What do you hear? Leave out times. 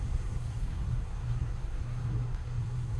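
Mobile crane's engine running at a steady speed, a constant low drone that does not change pitch while it powers the lift.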